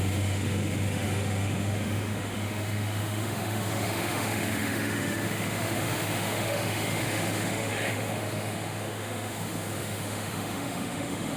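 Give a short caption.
Road traffic passing close by: cars, motorcycles and trucks going by.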